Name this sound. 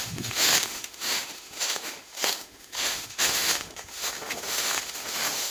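footsteps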